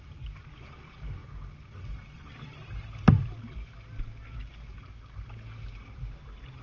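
Low, steady rumble of a plastic kayak drifting on water, picked up by a camera mounted on the boat, with one sharp knock about three seconds in.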